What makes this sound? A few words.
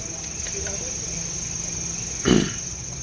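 insects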